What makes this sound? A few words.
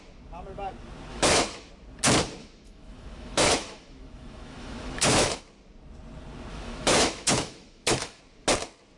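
rifle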